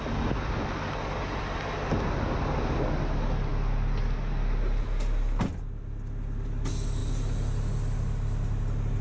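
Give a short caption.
Heavy rotator wrecker's diesel engine running steadily as the truck pulls forward.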